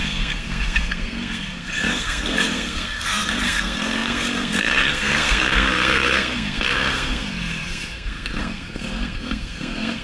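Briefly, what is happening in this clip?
Motocross bike engine heard up close from the rider's helmet, revving up and dropping back again and again as the rider accelerates, shifts and brakes around the track, with a few sharp knocks.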